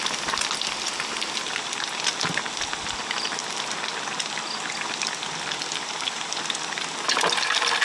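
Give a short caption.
Cooking sounds: eggs frying in hot oil in a pan, sizzling and crackling, alongside a pot of rice porridge being stirred.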